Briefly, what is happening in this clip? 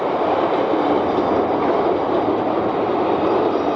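Chicago 'L' rapid-transit trains running on the elevated steel track, a steady rumble of wheels on rails.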